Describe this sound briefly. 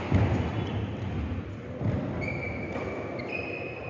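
Badminton rally in a reverberant sports hall: a series of sharp racket hits on the shuttlecock.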